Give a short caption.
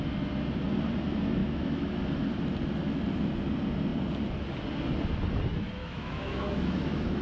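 Komatsu PW98MR-6 wheeled excavator's diesel engine running steadily under hydraulic load while the boom, stick and bucket are worked and the upper structure slews.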